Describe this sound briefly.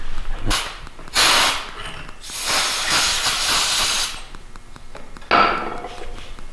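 CRC Brakleen aerosol brake parts cleaner spraying onto a brake caliper bracket to wash off dirt. It hisses in bursts.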